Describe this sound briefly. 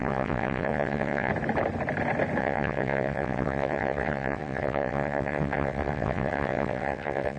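Wind and rain on a vehicle-mounted camera's microphone, with scattered raindrop ticks and a low vehicle engine hum.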